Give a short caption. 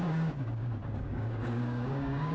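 Škoda Fabia Rally 2 Evo's turbocharged 1.6-litre four-cylinder engine at full stage pace, heard from inside the cockpit. Its pitch climbs and drops over and over as the driver shifts up and down through the sequential gearbox for the corners.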